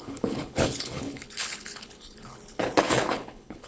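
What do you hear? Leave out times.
Keys on a key ring clinking and rattling while a key slits and scrapes the packing tape on a cardboard shipping box.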